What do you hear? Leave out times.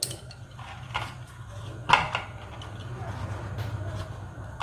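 Hands rubbing salt and turmeric onto hollowed pointed gourds and handling them on a plate: soft rubbing with a few light knocks and clicks.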